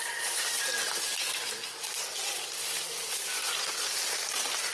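Rustling and crackling of twigs and leaves as long-tailed macaques move and handle branches in a tree, with many sharp clicks, the loudest about one and a half seconds in, over a steady high forest hiss.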